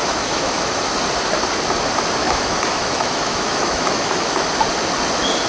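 Pileated woodpecker chiselling into a tree trunk: faint, irregular wood-knocking taps, around three a second from about a second in, over a steady background hiss.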